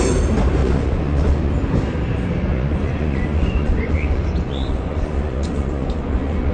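Siemens Desiro HC electric multiple unit rolling away over the tracks, its low rumble slowly fading, with a wheel click over a rail joint just after the start.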